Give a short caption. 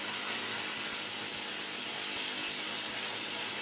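Pneumatic planishing hammer running continuously, its dies rapidly hammering a small sheet-steel pod to stretch and shape it. It starts abruptly and keeps a steady, dense, loud rattle.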